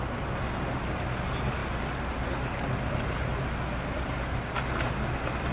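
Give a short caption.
Street ambience with a tram approaching on street track.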